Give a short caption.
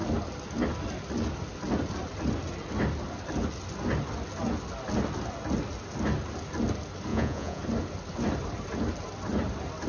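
Silvio Bessone two-roller chocolate melangeur running.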